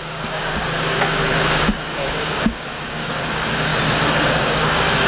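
Steady mechanical running noise, a hiss with a low hum, growing slightly louder, broken by two short sharp knocks about one and a half and two and a half seconds in.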